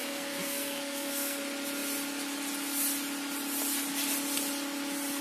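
Spindles of a two-spindle 1325 CNC router running, a steady whine with a hiss over it.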